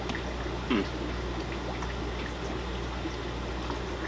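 Steady water noise from the aquariums of a fish room: the bubbling and trickling of filters and air-driven tanks, over a low, even electrical hum. A short vocal murmur comes about a second in.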